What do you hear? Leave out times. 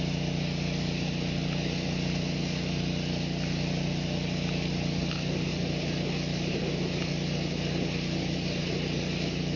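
Pressure washer running steadily, a constant engine drone with a hiss of water spray over it while a truck wheel is rinsed.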